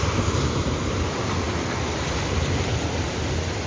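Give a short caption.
Surf breaking on a sandy beach, a steady wash of waves, with wind buffeting the microphone.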